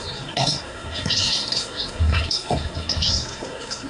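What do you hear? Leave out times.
Breaded eggplant strips deep-frying in hot oil in a wok: irregular crackling and popping of sizzling oil, with a few knocks as a wooden spatula turns the pieces.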